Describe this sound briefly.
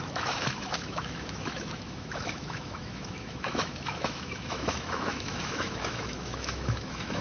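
Lake water splashing as a man wades waist-deep beside a swimming black Labrador, with irregular splashes throughout.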